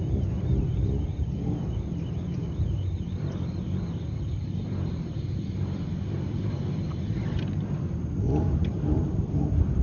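Wind buffeting the microphone outdoors: a loud, steady low rumble. Faint voices come in near the end.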